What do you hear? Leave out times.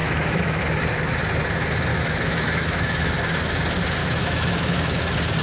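Heavy diesel engine of a Volvo crawler excavator running steadily at idle, with its hydraulic breaker not striking.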